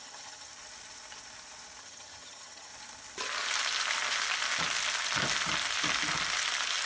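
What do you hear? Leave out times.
Potato wedges, carrot and onion frying in a pan.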